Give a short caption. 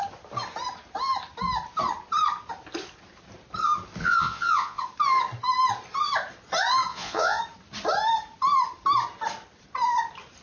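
Five-week-old Siberian husky puppies crying in a bathtub.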